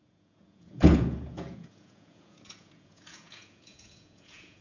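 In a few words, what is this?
door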